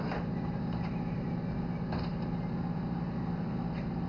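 Steady low hum of the circulated-air incubator's fan, with a few faint clicks of eggs being shifted in the plastic tray near the start and about two seconds in.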